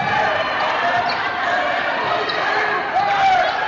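Live basketball game in a gym: a ball dribbling on the hardwood amid the voices of players and spectators.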